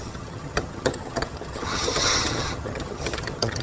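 Small clicks and light tapping of tiny screws, a small screwdriver and plastic model parts being handled as self-tapping screws are driven into plastic brackets, with a short scratchy hiss about two seconds in.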